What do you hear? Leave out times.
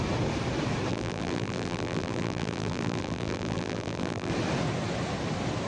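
A rain-swollen, muddy stream rushing and churning over rocky rapids.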